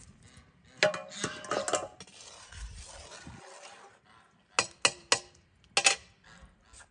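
A long metal spoon stirring liquid in a large aluminium pot, scraping and clinking against the metal. There are four sharp clinks about two-thirds of the way in.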